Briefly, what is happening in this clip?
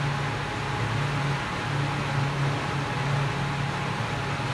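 Steady room noise: an even hiss over a low hum, with a faint steady whine above it and no distinct events.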